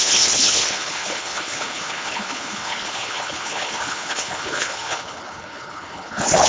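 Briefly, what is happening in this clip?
Compressed air hissing from a wood-flooring carton packing machine's pneumatic actuators.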